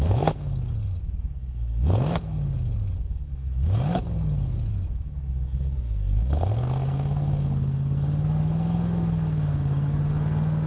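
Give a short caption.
Mercedes-AMG SLK55 (R172) 5.5-litre V8 through a custom stainless steel valved exhaust with the exhaust valves closed.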